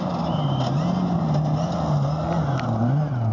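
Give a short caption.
Front-wheel-drive rally car engines, among them a Ford Focus rally car, revving hard on a gravel stage: the pitch climbs under acceleration and drops sharply at each gear change or lift, over and over.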